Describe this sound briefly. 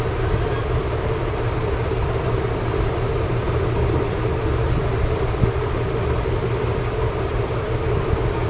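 Khaja (layered maida dough rolls) deep-frying in oil in an iron kadhai: a steady sizzle over a constant low hum.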